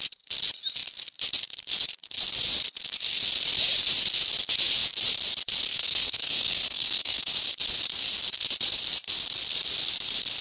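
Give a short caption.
Small DC motor with an abrasive cut-off disc grinding through a thin metal strip: a steady high hiss.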